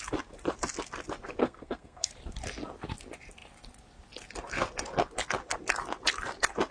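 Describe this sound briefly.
Close-miked biting and chewing of a crispy breaded fried chicken cutlet coated in chili sauce: dense, rapid crunching of the crust in repeated bouts.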